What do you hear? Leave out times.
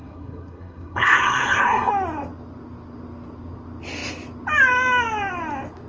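A kitten meowing three long calls, each sliding down in pitch, calling for its mother. There is a brief sharp noise just before the third call.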